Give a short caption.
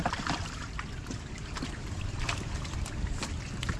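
Water splashing and sloshing.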